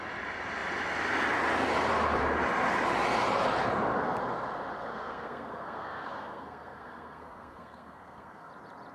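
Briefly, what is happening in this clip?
A passing vehicle.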